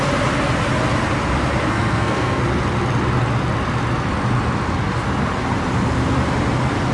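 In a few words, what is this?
traffic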